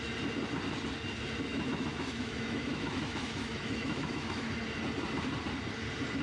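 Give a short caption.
CBH grain train's hopper wagons rolling past, wheels clattering rhythmically over the rail joints with a steady hum.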